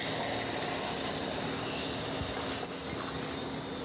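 Hot ghee in a nonstick kadhai sizzling as semolina (rava) is poured in, settling into a steady hiss that eases slightly, over the steady hum of an induction cooktop.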